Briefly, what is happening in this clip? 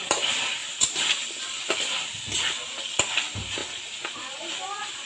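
Meat sizzling as it fries in an aluminium wok, a steady hiss, while a metal spatula stirs it, with sharp knocks of the spatula against the pan at uneven intervals.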